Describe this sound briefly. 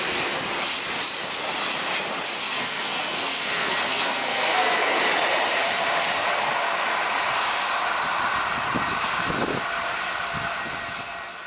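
Taiwan Railways E1000 push-pull Tze-Chiang express running through the station at speed.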